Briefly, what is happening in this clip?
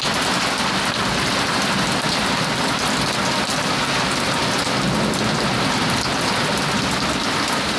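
Heavy rain mixed with pea-sized hail coming down like popcorn: a steady hiss of rain with many small sharp ticks of hailstones striking the porch and yard.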